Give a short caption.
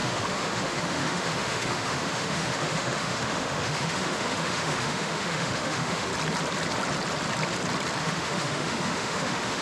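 A river flowing, an even, unbroken rush of running water.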